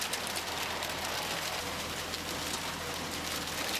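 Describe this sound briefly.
A heavy engine running steadily with a low hum, under a loud rushing hiss.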